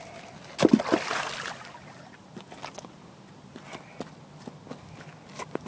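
Footsteps crunching and bricks and stones knocking on a rocky riverbank, with one sharper knock about a second in.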